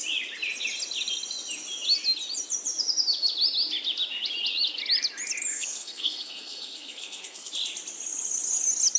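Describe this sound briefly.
Birds singing: a dense run of chirps, whistled sweeps and rapid trills, several songs overlapping.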